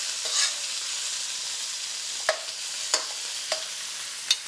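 Cubes of beef sizzling steadily in hot beef tallow in a carbon steel wok, being browned. A metal spatula scrapes the pan about half a second in and clicks sharply against the wok four times in the second half.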